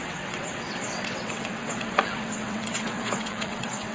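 Outdoor ambience: a high chirp repeating evenly about three times a second, typical of an insect, over a faint steady hum, with one light tap about two seconds in.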